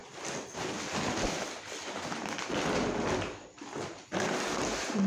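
Plastic packaging crinkling and rustling in uneven swells as a plastic courier bag is handled and the chip bags are pulled out of it.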